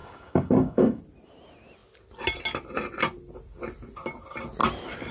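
Steel selector rods and forks of a Land Rover Series gearbox clinking and knocking against the cast casing as they are worked loose and lifted out. Two sharp knocks about a second in, then a run of lighter clinks, with one louder knock near the end.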